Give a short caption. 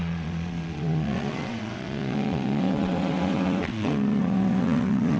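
Rally car engine driven hard.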